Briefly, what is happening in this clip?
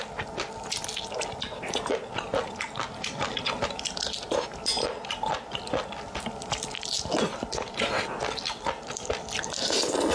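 A person chewing and biting raw seafood into a close clip-on microphone: a dense run of sharp mouth clicks.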